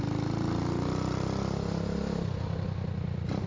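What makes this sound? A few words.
motorcycle engine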